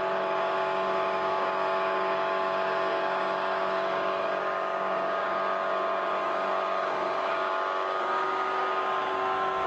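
DC motor belt-driving a home-built QEG generator replica, running at a steady speed with a constant hum made of several steady tones.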